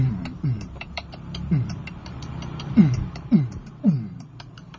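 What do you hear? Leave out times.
Mouth beatboxing: deep bass kicks that drop sharply in pitch, over rapid mouth clicks and ticks in a steady rhythm.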